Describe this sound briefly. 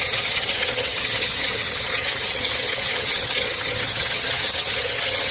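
Pan of spinach cooking in its liquid on a portable burner, simmering with a steady sizzle.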